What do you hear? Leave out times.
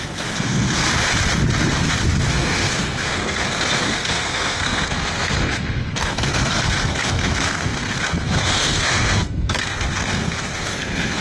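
A snowboard sliding and carving down packed snow.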